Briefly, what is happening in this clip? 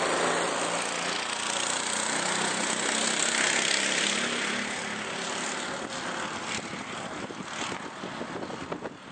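Go-kart engines running around a circuit: several karts pass in turn, the engine note swelling louder and fading as each goes by.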